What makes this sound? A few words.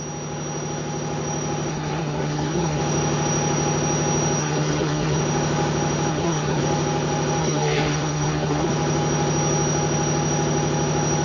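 train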